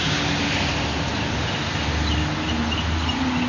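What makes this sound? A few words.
background noise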